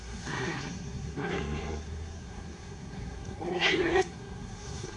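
Domestic cat meowing three times in short calls, the third the loudest and longest.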